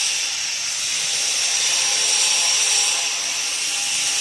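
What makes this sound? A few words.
scissor lift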